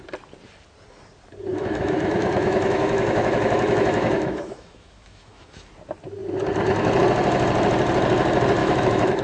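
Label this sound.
sewing machine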